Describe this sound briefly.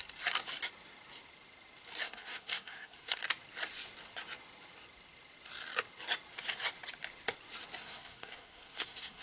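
Scissors snipping through cardstock in about five short runs of crisp cuts with brief pauses between, cutting away corner sections of a box lid to leave glue flaps.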